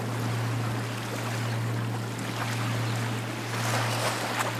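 Small waves of choppy bay water washing and lapping, with a louder rush of water about four seconds in, over a steady low hum.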